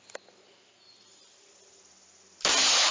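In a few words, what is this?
pistol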